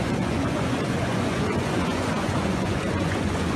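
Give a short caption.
Hot-spring stream rushing and churning over rock ledges in small cascades, a steady even rush of water.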